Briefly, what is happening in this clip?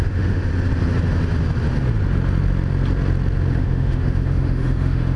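Suzuki GSX-R600's inline-four engine running while riding at road speed, over a steady rush of wind noise.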